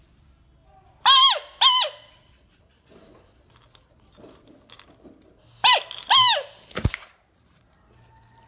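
Frog giving short, high calls as it is poked by a finger: two pairs of calls, each rising then falling in pitch, followed by a dull thump about six and a half seconds in.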